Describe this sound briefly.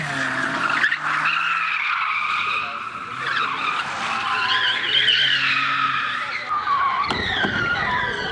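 Rally sprint cars driven hard one after another through a tight turn: engines revving up and down through the gears.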